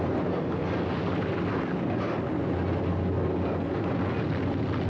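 Heavy mining machinery, a dragline excavator working its bucket, giving a steady mechanical rumble with irregular clatter; a low hum grows stronger about halfway through.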